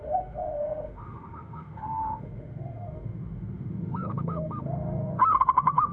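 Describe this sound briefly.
Zebra dove cooing.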